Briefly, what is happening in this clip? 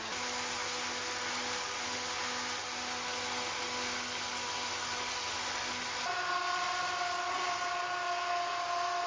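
Two Turnigy 2627 4200kv brushless motors driving twin 20 mm jet drives, running in water with a steady high whine over the rush of water from the jets.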